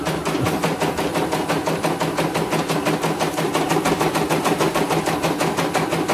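CNY E900 embroidery machine stitching out a design, its needle going up and down in a fast, even rhythm of roughly ten stitches a second.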